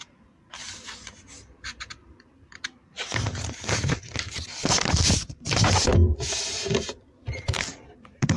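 A sheet of A4 paper rustling and crinkling as it is folded. From about three seconds in, louder scraping and a few heavy knocks sound as the phone recording it is handled.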